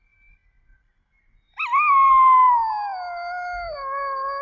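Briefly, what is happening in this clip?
Canine howling.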